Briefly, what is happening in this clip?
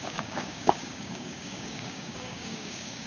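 Wood campfire burning in a steel fire ring: a steady faint hiss with a few sharp crackles and pops.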